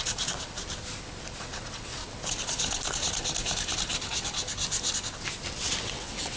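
Felt-tip marker scribbling on paper in quick, faint strokes, colouring in a shape, with a busier stretch of strokes about two and a half seconds in.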